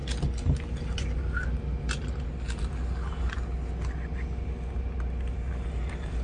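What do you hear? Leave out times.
Small die-cast toy cars being picked up, pushed and set down on a tabletop road mat.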